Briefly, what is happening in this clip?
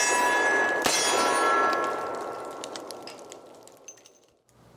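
A Ruger GP-100 Match Champion .357 Magnum revolver is fired double-action at a steel silhouette target in two strings.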